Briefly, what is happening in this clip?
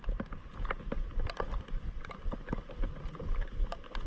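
Wind rumbling on the microphone, with scattered light clicks and knocks from handling a baitcasting rod and reel in a kayak.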